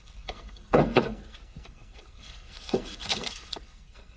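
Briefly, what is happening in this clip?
A handful of separate dull knocks and scuffs, like wood being bumped or handled, with quiet between them.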